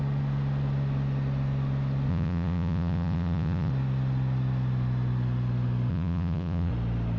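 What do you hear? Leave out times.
Triumph Trident 660's inline three-cylinder engine running under way at low to moderate revs.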